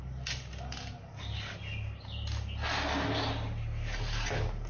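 Screwdriver working screws out of a graphics card's cooler shroud: a few sharp clicks and a short scrape, the loudest click about four and a half seconds in, over a steady low hum.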